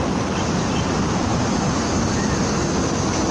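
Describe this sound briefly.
Steady rushing hiss of wind on the microphone, even throughout, with no distinct knocks or calls standing out.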